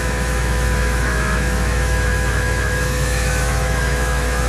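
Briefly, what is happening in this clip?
Electric dog grooming clippers running steadily as a dog's coat is shaved down, over a constant low hum.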